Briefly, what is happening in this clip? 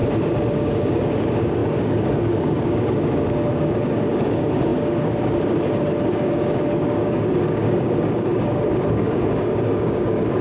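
Car wash dryer blowers running, a loud steady rush of air with a constant hum, heard from inside the car's cabin.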